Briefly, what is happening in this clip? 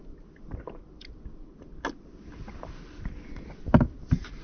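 Close, scattered clicks, knocks and rustles of small objects being handled.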